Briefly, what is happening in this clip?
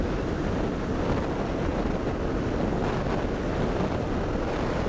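Steady wind rush over the microphone of a KTM 690 Enduro R motorcycle riding at highway speed, with the bike's engine and road noise underneath.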